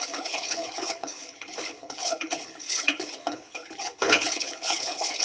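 Wooden spatula stirring a thick coconut cream and rice flour mixture in a stainless steel saucepan, with repeated scrapes and light knocks against the pan. There is one louder knock about four seconds in.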